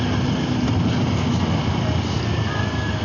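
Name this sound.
motorcycle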